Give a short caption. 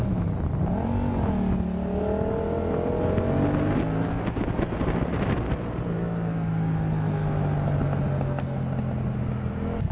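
Yamaha FZ-07 parallel-twin motorcycle engine running under way, its pitch rising as it accelerates.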